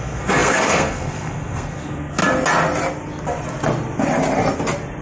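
A steel bowl scooping batter from a large aluminium pot and knocking against the pot and a steel tray. There is a loud scrape about half a second in, then a few sharp metallic clinks.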